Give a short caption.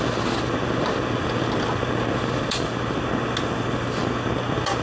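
Record turntable running with a 45 rpm single on the platter: a steady low hum and hiss, broken by sharp clicks from handling the deck and its tonearm.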